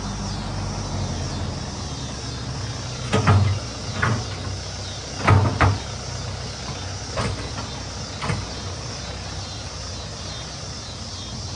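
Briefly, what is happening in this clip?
John Deere 5100E tractor's diesel engine running steadily as it works with its front loader.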